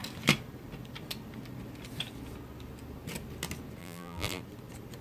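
Scattered light clicks and taps of plastic and thin sheet metal as a car radio's LCD holder is worked loose by hand. The sharpest click is right at the start, with another about half a second in, then a few faint ticks.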